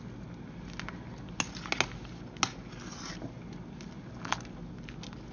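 A few short, sharp taps and clicks of a spoon against a stainless steel pot of chopped vegetables in water, over a low steady hum.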